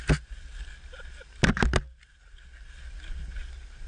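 Knocks and bumps of a Saint Bernard puppy's mouth and nose against a GoPro camera's housing: one sharp knock just after the start, then a quick run of three about halfway through. Under it, a steady low wind rumble on the camera's microphone.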